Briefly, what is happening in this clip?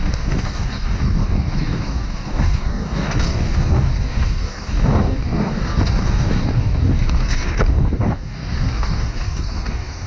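Wind buffeting an action camera's microphone as a mountain bike descends a dirt and gravel trail at speed, with tyre noise and scattered knocks and rattles from the bike over bumps.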